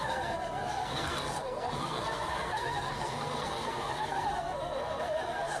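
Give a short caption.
Electric motor and gear drivetrain of an Axial SCX10 RC crawler whining close up, the pitch rising and falling over and over as the throttle changes on the trail.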